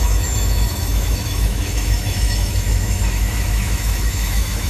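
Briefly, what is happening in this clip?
Freight train hauled by several diesel locomotives approaching and passing close by.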